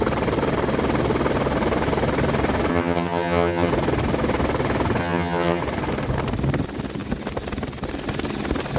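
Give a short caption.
Helicopter rotor and engine noise recorded from on board the aircraft, a steady dense chop.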